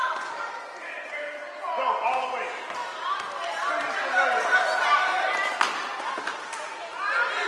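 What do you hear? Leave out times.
Gym noise during a youth basketball game: overlapping voices of players and spectators in an echoing hall, with a basketball bouncing on the court and scattered short knocks and thuds.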